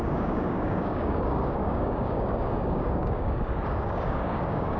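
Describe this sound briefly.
Loud, steady rush of whitewater rapids churning around an inflatable raft.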